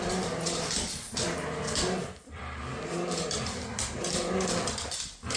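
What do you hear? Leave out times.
Two dogs growling in play while tugging on a toy: long, continuous growls broken by a few brief pauses.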